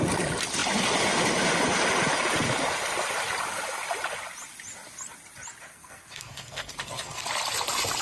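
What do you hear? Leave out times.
A dog splashing and wading through a stream, with water trickling and sloshing around it. There are two spells of splashing.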